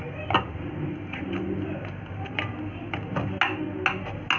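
Dough being kneaded by hand in a ceramic plate, with a string of irregular sharp knocks and clicks as the hand works against the plate.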